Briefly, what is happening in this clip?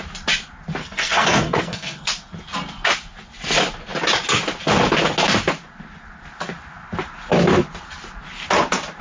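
Scattered knocks and plastic clatter as a quad's body panels and fasteners are taken off.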